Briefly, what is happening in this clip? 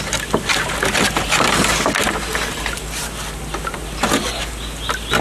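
Hollow knocks and clacks of green bamboo poles striking one another as they are handled and fitted into a frame, coming irregularly, one or a few at a time.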